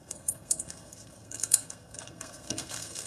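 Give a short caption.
Scattered metal clicks and clinks of brake pad hardware clips being pried and pressed into a Honda Accord caliper bracket, with a few louder taps of metal on metal.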